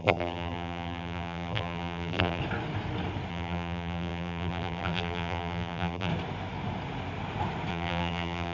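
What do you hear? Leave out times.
Diesel excavator and dump truck engines running steadily, with irregular clanks and knocks as the excavator bucket tips rocky soil into the steel dump truck bed.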